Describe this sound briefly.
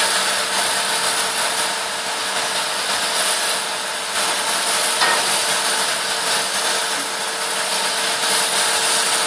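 Demolition machinery running steadily: a constant engine hum with a steady tone and a broad hiss over it.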